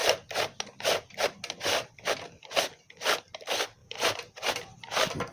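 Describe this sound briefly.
Homemade cord reel made from a plastic can being cranked to wind in its extension cord.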